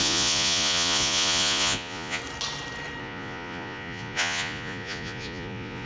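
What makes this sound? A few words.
welding arc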